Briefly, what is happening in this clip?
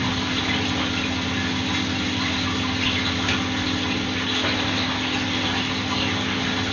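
1980 Candy Primato front-loading washing machine tumbling its wash load in water in the stainless steel drum: water sloshing and rushing over a steady motor hum.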